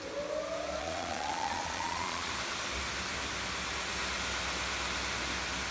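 Three-head wide belt sander's motors spinning up just after starting: a rising whine that climbs for about two and a half seconds, then gives way to the steady rush and hum of the machine running at speed.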